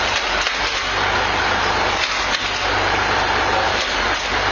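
Engine running steadily, driving a home-made screw-cone log splitter built from an axle and brake drum, while wood cracks and splinters in several short bursts as a log is forced onto the spinning cone.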